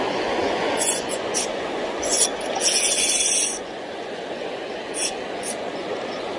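Steady rush of river current, with a Shimano Stradic FL 1000 spinning reel being cranked: a few short high ticks and a buzz of about a second roughly halfway through.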